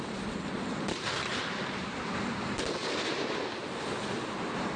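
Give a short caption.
T-Sky 'Follow Your Dream' 20-shot 500 gram firework cake firing its shots one after another.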